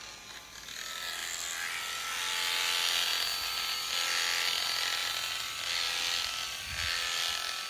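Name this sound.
sheep shears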